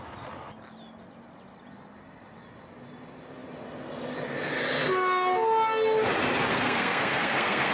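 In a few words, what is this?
train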